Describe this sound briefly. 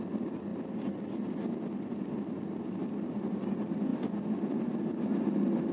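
Jet engines at takeoff thrust, heard from inside the cabin of an Airbus A320-family airliner during the takeoff roll and liftoff.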